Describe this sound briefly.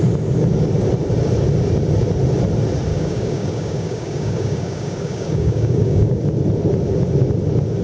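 Long rolling thunder from a severe thunderstorm.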